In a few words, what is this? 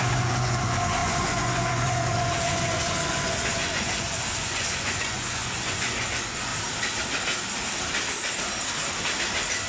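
freight train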